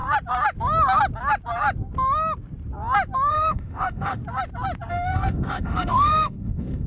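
A fast, loud run of Canada goose honks and clucks, calls rising and falling in pitch one after another, stopping a little before the end. Low wind rumble on the microphone runs underneath.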